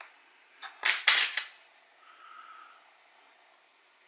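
Metal tweezers clicking against a quartz watch movement's metal plate: a faint tick, then a quick cluster of three sharp clicks about a second in.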